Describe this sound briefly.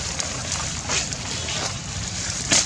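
Outdoor ambience dominated by a steady wind rumble on the microphone.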